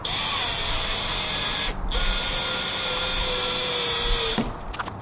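Power drill driving wood screws through a piano hinge into half-inch plywood: a steady motor whine in two long runs with a short break between, the pitch sagging slightly as each screw goes in. It stops abruptly near the end, followed by a few light clicks.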